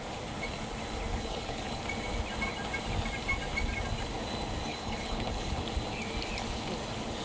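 Mountain bike rolling along an asphalt path: a steady rumble of the tyres on the pavement mixed with wind buffeting the handlebar-mounted camera's microphone.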